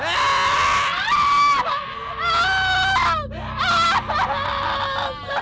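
Loud, high-pitched screaming in terror: several long screams one after another, breaking into shorter cries near the end.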